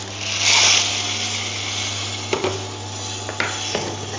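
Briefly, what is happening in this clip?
Hottop KN-8828B-2K+ coffee roaster running with a steady low hum.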